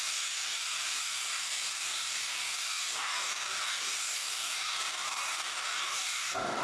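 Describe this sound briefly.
Compressed air hissing out of an air-gun nozzle fed from a homemade gas-cylinder receiver, the spraying cutting out briefly a few times.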